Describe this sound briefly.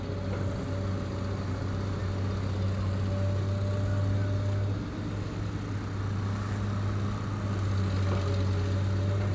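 Diesel engines of hydraulic excavators working, with a dump truck standing by, running steadily.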